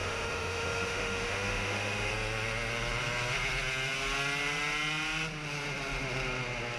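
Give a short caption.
Racing kart engine heard onboard at full throttle, its note climbing steadily along the straights and dropping sharply as the driver lifts for corners, several times over, with a steady hiss over it.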